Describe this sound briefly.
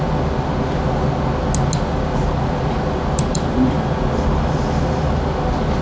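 Computer mouse clicks: four quick double clicks spread out, each a pair of short, faint clicks, over a low steady hiss.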